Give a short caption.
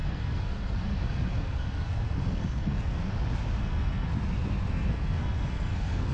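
Wind buffeting a camera mounted on the outside of a moving car: a steady low rumble over car and tyre noise on a wet road.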